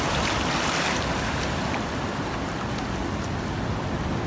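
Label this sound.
ocean waves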